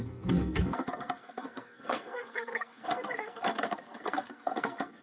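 Moulded-case circuit breakers being handled and set in place, with knocks and thumps in the first second. A run of short clicks and brief squeaks follows.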